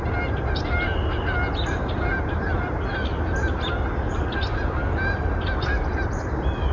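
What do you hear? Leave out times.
Geese honking now and then, with small birds chirping, over a steady low rumble.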